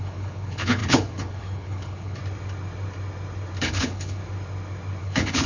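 Kitchen knife slicing green onions on a cutting board: three small groups of sharp knocks, two or three cuts each, a second or more apart, over a steady low hum.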